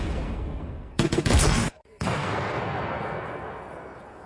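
Fireworks shells bursting overhead with loud bangs that sound like gunshots: a big bang fading at the start, a quick rattle of sharp cracks about a second in, then another big bang about two seconds in that echoes and slowly dies away.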